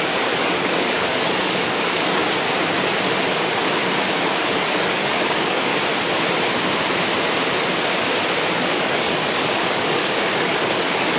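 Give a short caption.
Steady rushing of stream water, an even hiss.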